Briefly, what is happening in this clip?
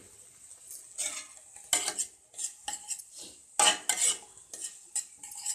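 Spatula scraping and knocking against a stainless steel pan, stirring sliced potatoes as they fry, with a faint sizzle underneath.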